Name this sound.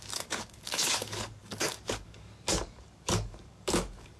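slime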